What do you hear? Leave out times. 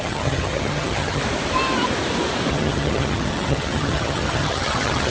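Ocean surf breaking and washing up a sandy beach: a steady rush of waves, with some wind buffeting the microphone.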